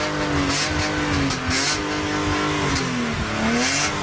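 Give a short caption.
BMW M3's twin-turbo 3.0-litre straight-six being revved over and over, its pitch climbing and dropping in quick blips.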